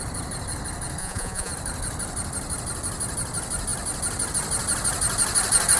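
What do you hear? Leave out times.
Electric ornithopter in flight.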